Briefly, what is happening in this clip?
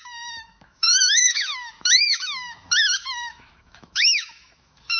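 A squeaky dog toy squeezed repeatedly in a pug's mouth.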